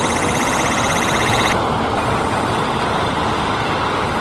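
Boeing 737-800's CFM56-7B jet engines running at taxi power, a steady rushing noise as the airliner rolls past. A high, pulsing buzz sounds over it for the first couple of seconds and cuts off abruptly.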